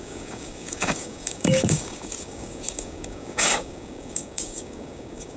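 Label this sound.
hatchet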